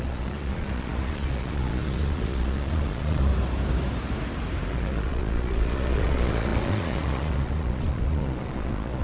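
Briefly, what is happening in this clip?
Street traffic: cars driving past on a road.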